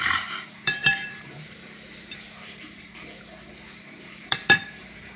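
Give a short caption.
Metal spoon clinking against a china plate while eating.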